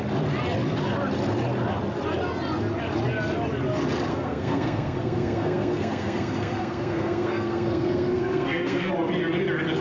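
Sport modified race cars' engines running at low speed, a steady drone that rises slightly near the end, with voices chattering over it.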